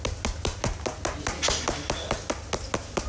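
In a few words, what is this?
clicking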